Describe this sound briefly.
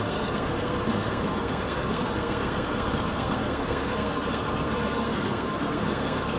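A steady engine hum, running evenly without change.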